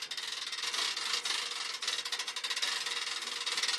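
Hand-cranked boat trailer winch being wound, its ratchet clicking rapidly and steadily as it draws the boat tight onto the trailer.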